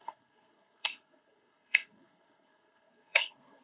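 Five short, sharp clicks at uneven intervals, the first one faint, over a quiet room.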